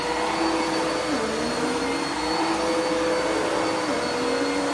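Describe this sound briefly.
Dirt Devil PowerMax Pet bagless upright vacuum running over carpet: a steady motor whine with a lower hum that slides up and drops back over and over as it is pushed back and forth.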